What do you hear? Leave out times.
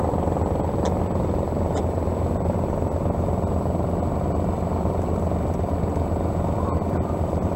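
An engine running steadily with a constant low hum.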